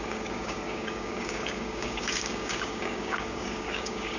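A person chewing food close to the microphone: faint, irregular mouth clicks and crunches over a steady low hum.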